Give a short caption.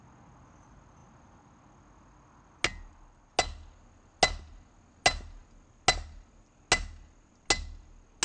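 Hand hammer striking a red-hot steel hook held in tongs on a ball-shaped anvil stake.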